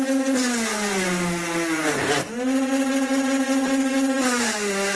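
Electric motor of a ZDN-16 three-bit frame-drilling machine running at a steady pitch. The pitch sags twice as the 3 mm drill bits bore into a wooden hive-frame side bar, and the motor nearly stops for a moment about two seconds in before picking up again.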